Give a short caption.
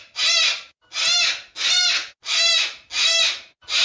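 Two raccoons giving short, irregular calls.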